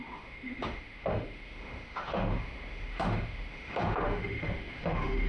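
Spätzle maker's hopper sliding back and forth on its metal grater plate. It clacks in a series of sharp knocks, about one a second, as it is pushed along the track to press the dough through the holes.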